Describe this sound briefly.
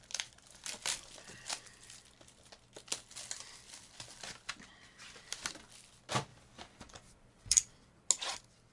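Plastic wrapping on sealed trading-card boxes and packs crinkling and tearing as they are opened by hand, in irregular sharp crackles with short pauses between them.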